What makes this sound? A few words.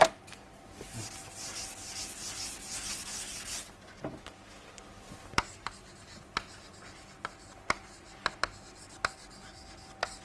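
chalk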